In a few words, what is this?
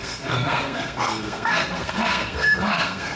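panting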